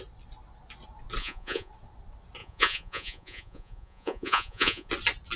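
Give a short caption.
Tarot cards being shuffled by hand.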